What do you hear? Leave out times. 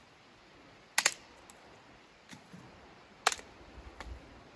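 Sharp, irregular clicks and cracks, a dozen or so spread over the stretch.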